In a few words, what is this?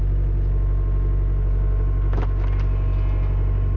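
engine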